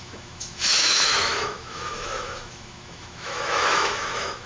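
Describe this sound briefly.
A man's forceful breathing while doing underhand-grip pull-ups.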